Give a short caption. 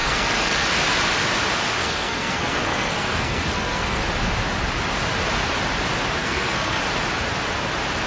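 Ocean surf washing over rocks.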